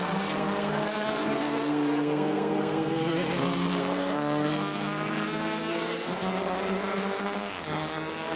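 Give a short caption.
Racing cars' engines accelerating past one after another, often several at once, each note rising in pitch and dropping back at the gear changes.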